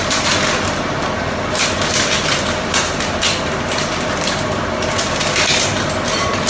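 Irregular light clicks and taps of hands handling food and dishes at a kitchen counter while pieces of cake are laid into a glass bowl, over a steady low hum.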